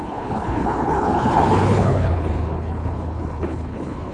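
A motor vehicle passing close by on the road: tyre and engine noise swell to a peak about two seconds in, then fade.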